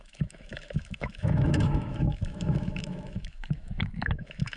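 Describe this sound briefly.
Underwater gurgling and bubbling with uneven swells of water noise, broken by many short clicks and knocks from gear being handled.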